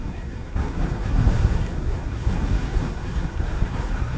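Wind buffeting the microphone and water splashing and spraying as a Zero SR electric motorcycle rides through a flooded street in rain. The rush gets louder about half a second in. A faint, thin electric-motor whine sits above it.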